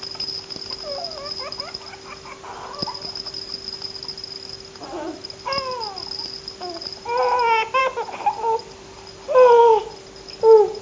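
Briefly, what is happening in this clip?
Baby babbling in short bursts of high, gliding vocal sounds, with quieter pauses between them.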